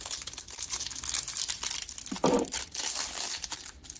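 Crinkling plastic wrapping being torn open and pulled off a stack of trading cards, with a louder rustle about two and a half seconds in.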